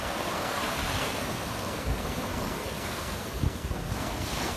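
Surf on a sandy beach: small waves breaking and washing up the sand in a steady hiss that swells about a second in and again near the end, with wind buffeting the microphone.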